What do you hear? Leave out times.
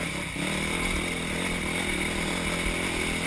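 Off-road motorcycle engine running, its revs rising and falling as it rides, with two sharp knocks late on.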